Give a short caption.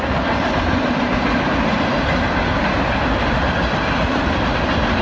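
A CN freight train's cars (tank cars, hoppers and boxcars) rolling steadily past, a continuous rumble and clatter of steel wheels on the rails.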